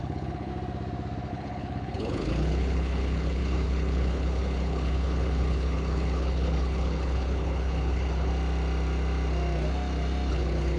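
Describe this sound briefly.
Small gas engine of a NorthStar 37-ton log splitter running.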